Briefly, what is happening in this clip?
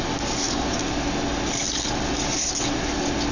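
A stack of cardboard trading cards being thumbed through in hand, each card sliding off the next with a short swish, about seven in all, over a steady low hum.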